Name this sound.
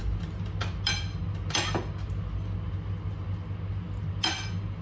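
spoon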